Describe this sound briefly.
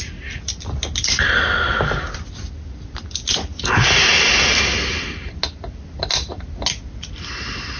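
Sharp metal clicks and taps of a hand tool working at the pocket-clip fastener of a WE Knife Arsenal folding knife.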